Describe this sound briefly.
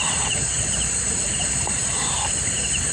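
Night insects, crickets among them, calling steadily.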